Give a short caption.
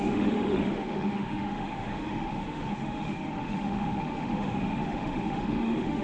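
Athens Metro train running between stations, heard from inside the carriage: a steady loud rumble of wheels on rail with a constant motor hum.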